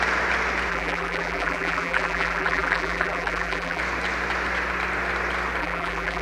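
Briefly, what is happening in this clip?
Audience applauding, slowly fading, over a steady low hum.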